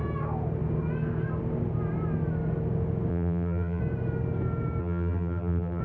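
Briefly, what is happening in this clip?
Renault PR112 city bus driving, heard from the cab.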